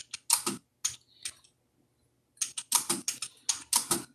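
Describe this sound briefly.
Typing on a computer keyboard: irregular runs of keystroke clicks separated by short pauses.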